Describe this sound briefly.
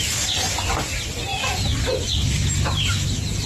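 Chickens clucking and peeping faintly, short scattered chirps.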